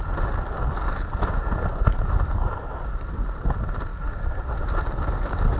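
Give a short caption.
Dryland dog rig rolling fast over a dirt forest track behind a sled-dog team: a continuous, uneven low rumble with small jolts, and wind buffeting the microphone.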